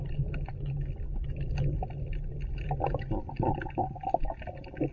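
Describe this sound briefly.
Muffled underwater sound from a camera held below the surface.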